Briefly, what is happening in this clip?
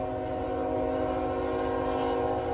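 Air horn of an approaching CSX freight train's lead locomotive, a GE ET44AH, sounding a chord in two long blasts.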